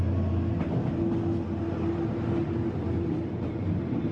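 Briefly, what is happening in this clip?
Diesel passenger train on street-running track.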